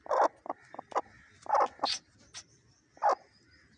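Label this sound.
chicken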